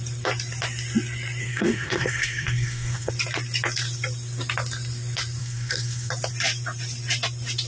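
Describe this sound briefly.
Scattered sharp pops and crackles of pork belly fat spitting in a frying pan.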